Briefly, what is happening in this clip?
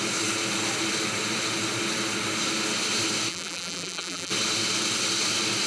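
Steady hiss of a hot air rework station blowing on a circuit board while a micro-BGA chip is heated to lift it off.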